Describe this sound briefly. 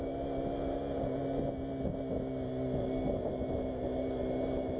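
125cc motorcycle engine running steadily at cruising speed, heard from on the bike with wind rumble on the microphone.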